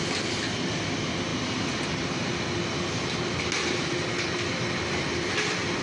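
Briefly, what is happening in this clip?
PVC foam board extrusion line running: a steady machine din with a constant low hum and a few faint clicks.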